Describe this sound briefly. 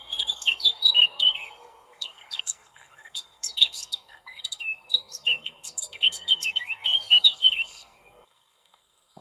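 Eurasian blackcap singing: several phrases of fast, varied warbling with short pauses between them, over a faint steady background hiss.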